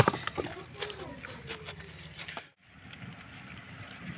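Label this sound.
voices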